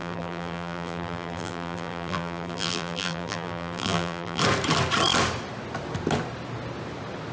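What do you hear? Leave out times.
Cordless driver fastening the hardware of a metal J-hook rail assembly in several short bursts.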